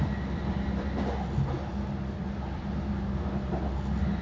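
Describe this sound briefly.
Jubilee line 1996 Tube stock train running at about 50 mph, heard from inside the carriage: a steady, dense wheel-and-rail rumble with a few faint steady tones over it and occasional clicks.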